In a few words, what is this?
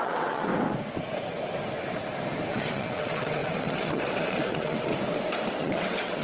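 skateboard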